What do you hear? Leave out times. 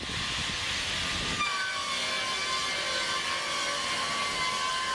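SKR-2 twin-blade edge trimming saw, its two 450 mm circular blades driven by electric motors, running and cutting the edges off boards fed through it: a steady motor whine over a continuous rumbling sawing noise.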